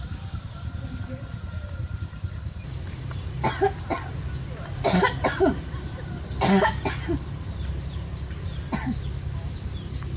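A person coughing, a series of about six short coughs starting about three seconds in, over a faint steady background hum.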